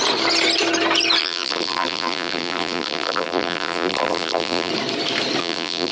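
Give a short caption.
A baby stroller being pushed along, its wheels and frame squeaking and clicking irregularly over a faint steady hum.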